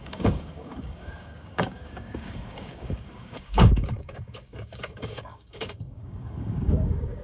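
Getting into a Maruti Suzuki car: latch clicks as the driver's door opens, then the door shut with a heavy thump about three seconds in, the loudest sound. Keys jangle and click in the ignition, and near the end the engine starts and settles into a steady low idle.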